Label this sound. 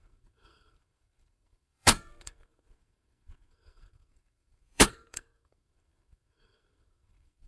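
air rifle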